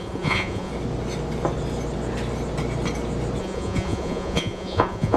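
A fork stirring whole wheat flour on a plate, the metal tines giving a few light clicks against the plate, over a steady background hum.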